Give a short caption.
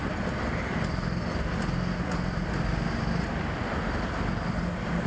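Go-kart's small engine running continuously at racing speed, heard close up from on board the kart.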